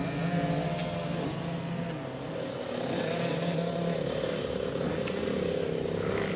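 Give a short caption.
Several small youth motocross bikes running on a dirt track, engines revving up and down as they ride past, with more than one engine heard at once.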